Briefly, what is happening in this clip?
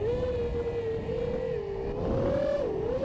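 FPV racing quadcopter's motors and propellers whining.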